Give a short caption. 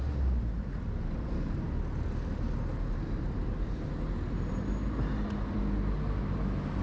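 City street traffic heard from close among it: car and truck engines running nearby over a steady low rumble, with the pitch of an engine rising and falling now and then.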